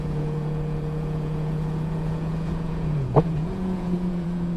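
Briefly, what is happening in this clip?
Suzuki GSX-R sportbike's inline-four engine running steadily at highway speed, heard from the rider's seat over road and wind rush.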